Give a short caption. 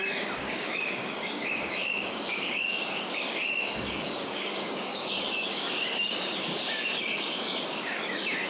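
Meadow ambience: a busy, continuous chorus of high chirps over a steady hiss of wind through the tall grass.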